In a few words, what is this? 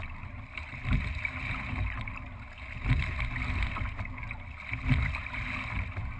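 rowing boat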